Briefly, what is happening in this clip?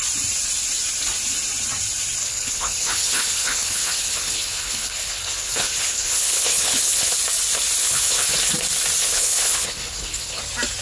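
Pabda fish pieces frying in hot oil in a steel wok, sizzling steadily.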